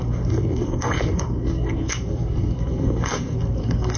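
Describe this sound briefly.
Close-up mouth sounds of biting kernels off a Cajun-seasoned corn on the cob and chewing them, with a handful of short, sharp wet clicks and smacks spread through the chewing.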